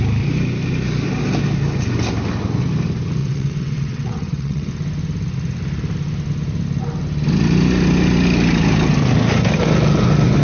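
Small youth ATV (four-wheeler) engine running steadily as it rides along a dirt track, getting louder again about seven and a half seconds in.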